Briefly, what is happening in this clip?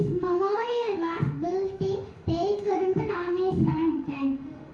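A young girl singing into a handheld microphone, one continuous run of held notes in a steady sung line.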